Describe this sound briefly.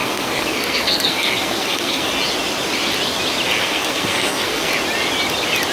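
Several songbirds singing and chirping in quick, overlapping phrases over a steady outdoor hiss.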